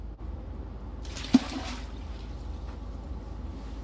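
A large burbot is let go back down the ice-fishing hole, with one water splash about one and a half seconds in that dies away within half a second.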